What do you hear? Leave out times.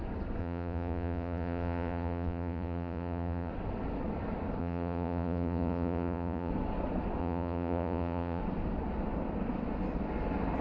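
A formation of military helicopters flying overhead.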